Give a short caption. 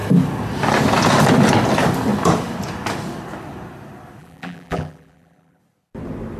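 Footsteps in loafers and a hard-shell suitcase on casters being wheeled and knocked across a tiled floor through a doorway, with several sharp knocks and clicks.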